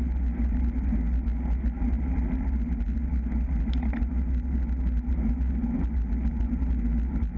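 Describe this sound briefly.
Steady wind rush on the microphone of a camera mounted on a racing bicycle at speed, mixed with road and tyre noise, with a few faint clicks.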